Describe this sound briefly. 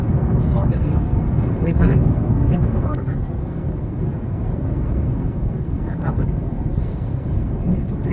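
Steady low road and engine rumble inside a moving car's cabin.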